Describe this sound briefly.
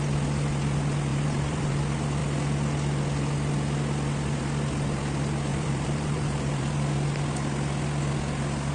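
Steady low mechanical hum with an even hiss over it, like a motor running.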